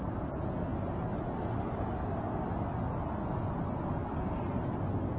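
Snowstorm wind blowing in a steady, deep rush that swells a little in the middle.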